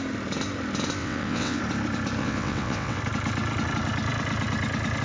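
ATV engine running in the mud. Its pitch rises and falls several times in the first two seconds as the throttle is blipped, with a few sharp clicks, then it runs on steadily at idle.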